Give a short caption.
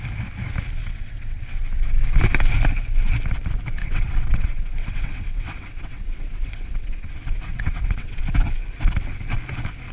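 Mountain bike ridden over snowy ground: a steady low rumble of tyres and wind on the microphone, with scattered knocks from the bike.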